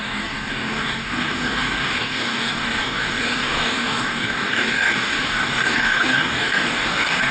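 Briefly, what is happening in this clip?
Snowmobile engine running steadily at speed, with wind on the microphone.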